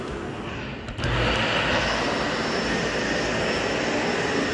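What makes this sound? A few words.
vacuum cleaner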